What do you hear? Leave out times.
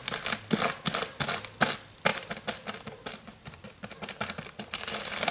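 Fingernails scratching over the crinkly plastic film wrap of a four-pack of toilet paper rolls, in quick irregular strokes with short pauses.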